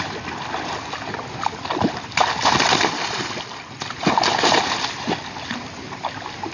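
Pond water splashing as a large netted fish thrashes against men wading waist-deep, with two loud bouts of splashing about two and four seconds in.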